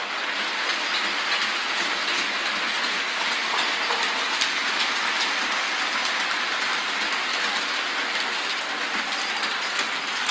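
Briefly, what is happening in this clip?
Model train running on layout track: a steady whirring run with light, rapid clicking of the wheels over the rail joints, slowly getting quieter as it moves off.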